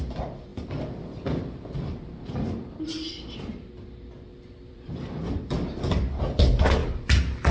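Bare feet thudding and stepping on padded gym mats, with a few heavy thumps near the end.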